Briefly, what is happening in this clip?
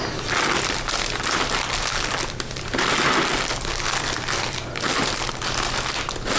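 Plastic zip-top freezer bags and thin disposable plastic gloves crinkling in irregular bursts as the bags are handled and filled with green onion pieces, with a few louder crackles.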